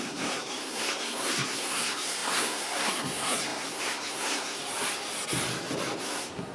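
Chalkboard eraser (duster) scrubbing chalk off a blackboard in quick back-and-forth strokes, stopping about six and a half seconds in.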